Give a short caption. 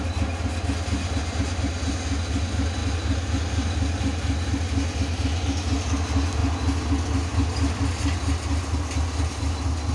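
TGM4B diesel-hydraulic shunting locomotive running with a steady low engine drone as it hauls a slow string of grain hopper wagons.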